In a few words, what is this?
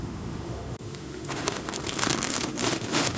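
plastic packet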